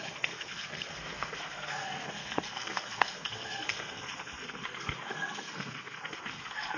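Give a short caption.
Rural ambience.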